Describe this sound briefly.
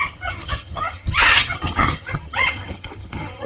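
Newborn husky puppies squeaking and whimpering in a stream of short, high calls that rise and fall in pitch.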